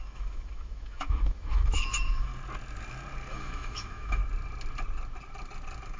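A 30 hp outboard motor idling steadily, with wind buffeting the microphone in gusts.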